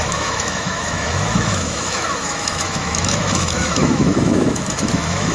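Off-road 4x4's engine revving up and down repeatedly as it works in a muddy rut, loudest and roughest about four seconds in.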